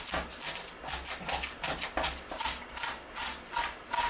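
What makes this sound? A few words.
fish scaling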